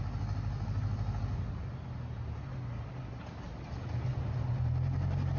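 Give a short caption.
Engine of a Chance Rides C.P. Huntington miniature zoo-train locomotive running as it approaches with its passenger cars. It is a steady low drone that grows louder, dips briefly.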